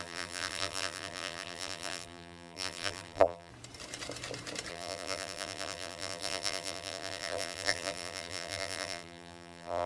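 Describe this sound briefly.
Small coil whisk rattling and scraping rapidly against a ceramic bowl as gelatin is whisked into hot water, in stretches broken by brief pauses.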